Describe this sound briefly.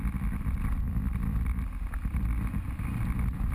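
Off-road vehicle engine running at a fairly steady pace, a loud low drone that rises and dips a little with the throttle.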